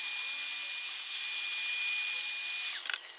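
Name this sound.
sanding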